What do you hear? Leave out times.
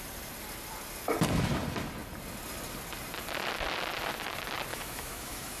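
Aerial firework shells bursting.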